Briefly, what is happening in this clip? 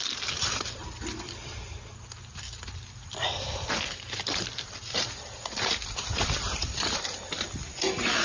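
Handling noises from work on an air-conditioner condenser's wiring and meter leads: scattered clicks and rattles.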